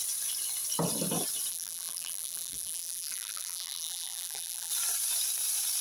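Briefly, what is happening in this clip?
Beef sizzling in a hot frying pan.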